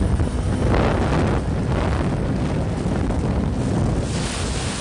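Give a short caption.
Wind buffeting the microphone of a camera on a moving motorcycle: a heavy, steady rushing rumble.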